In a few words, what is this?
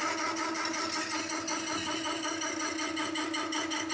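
machine tool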